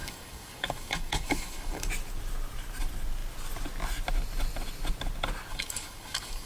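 Small screwdriver working the battery-door screw on a plastic voice-changer box, with light clicks and handling of the plastic case. A few sharper clicks come close together about half a second in.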